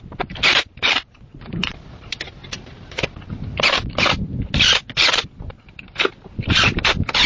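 Short, sharp scraping strokes against the wood, in quick pairs and threes about half a second apart, with pauses between the groups.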